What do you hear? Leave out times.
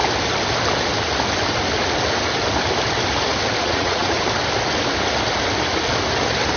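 Small hillside stream, swollen with runoff after days of rain, rushing and gurgling over rocks and branches.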